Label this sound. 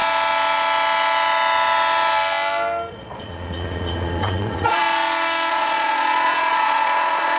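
train horn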